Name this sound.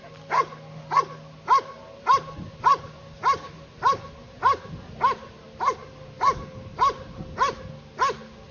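dog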